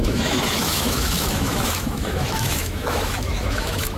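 Wind buffeting the microphone over the soft wash of shallow sea water, with brief splashy swishes of water about half a second to one and a half seconds in and again near three seconds, as someone wades.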